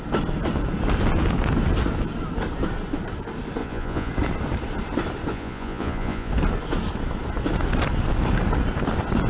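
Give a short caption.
Steam-hauled heritage train's carriages running on the track, heard from an open carriage window.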